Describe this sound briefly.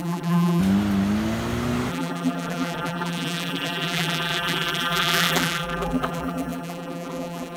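A four-wheel-drive vehicle driving slowly over a rough, muddy track, a heavy low rumble of engine and ground noise.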